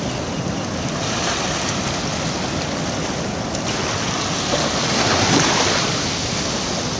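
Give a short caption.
Wind and small waves lapping in shallow lagoon water at the shore, a steady rushing that swells and eases.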